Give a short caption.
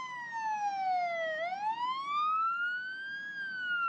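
Fire truck siren wailing.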